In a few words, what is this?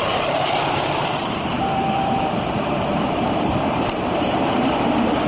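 train horn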